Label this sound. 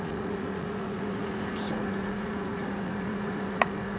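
appliance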